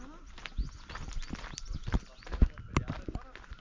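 Footsteps crunching on a gravel track at a walking pace, irregular steps with low thumps, with voices talking in the background.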